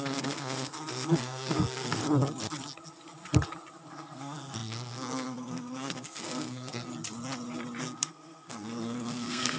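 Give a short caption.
Swarm of wild forest honey bees buzzing around their nest tree during a honey harvest: a dense droning hum that wavers in pitch.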